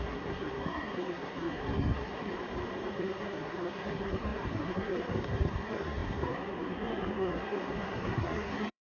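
Mountain bike riding on a dirt trail: a steady rolling rumble of tyres with wind buffeting the camera microphone and a steady low hum.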